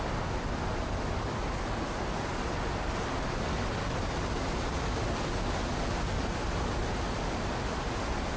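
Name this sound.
hiss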